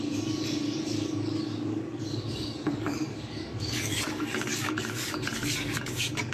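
A metal spoon stirring a steel pot of carrot kheer, with quick clinks and scrapes against the pot starting about three and a half seconds in, over a steady low hum.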